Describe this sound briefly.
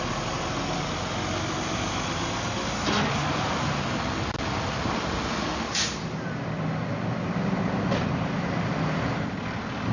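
Autocar garbage truck with a Heil side-loader body.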